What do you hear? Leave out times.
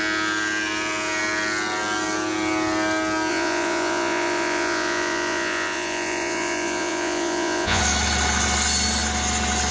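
Woodworking power tools cutting a pine 2x12 board in three takes.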